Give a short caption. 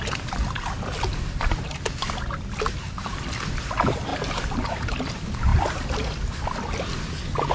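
Water splashing and lapping around a fishing kayak at sea, with scattered small knocks and drips over a low rumble of wind on the microphone.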